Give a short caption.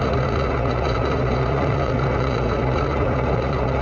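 Foxbat A22LS light aircraft's Rotax 912 flat-four engine and propeller running steadily in flight, heard from inside the cockpit.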